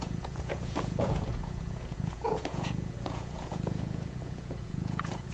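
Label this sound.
cat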